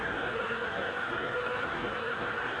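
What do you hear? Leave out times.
Dirt late model sportsman race car's V8 heard from inside the car at race speed, loud and steady in level. The engine pitch climbs slightly.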